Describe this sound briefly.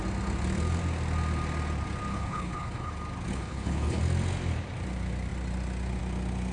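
Steady low rumble of a running vehicle engine.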